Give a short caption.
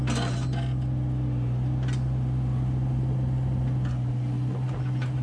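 Diesel engine of a compact earthmoving machine running steadily under work.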